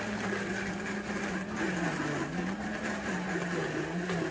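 A small motor running with a steady hum, its pitch dipping and recovering about two seconds in and sagging again near the end.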